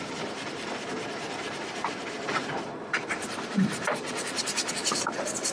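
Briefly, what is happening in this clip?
Paintbrush strokes on canvas.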